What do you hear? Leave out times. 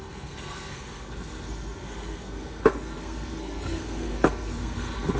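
Steady low rumble of road traffic, with several sharp knocks scattered through it.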